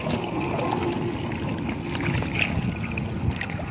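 Shallow water sloshing and trickling, with a few faint splashes, as a person wades and reaches in among floating water plants.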